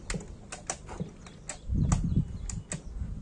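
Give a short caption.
Honour guard's rifle bolts being worked between salute volleys.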